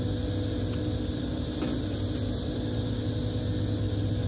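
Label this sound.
fire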